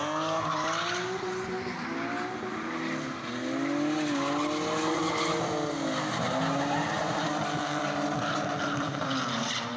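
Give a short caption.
Drift cars' engines revving hard, pitch rising and falling over and over, with tyres squealing as the cars slide sideways on the tarmac.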